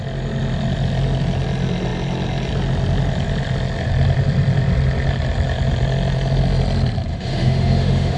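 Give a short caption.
Homemade RC model tractor with its rotavator tines spinning.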